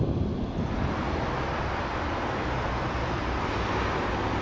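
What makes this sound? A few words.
metro train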